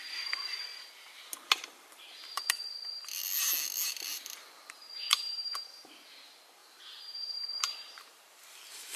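Semi-automatic mechanical slingshot rifle being cocked by hand, stroke after stroke, about every two and a half seconds. Each stroke is a stretch of mechanical noise with sharp clicks.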